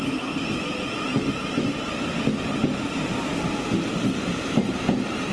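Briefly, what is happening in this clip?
Electric train running on rails.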